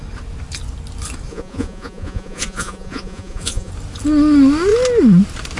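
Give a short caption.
A person chewing and crunching cheese fries, with scattered small clicks of mouth and food.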